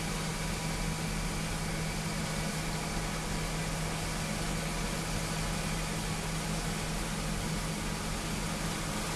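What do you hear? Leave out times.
John Deere S670 combine running steadily while harvesting wheat: a constant low engine drone with machinery hum, a few steady whining tones and an even high hiss.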